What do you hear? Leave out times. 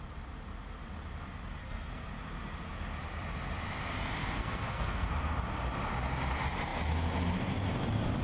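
Scania R500 16-litre V8 diesel truck approaching and driving past.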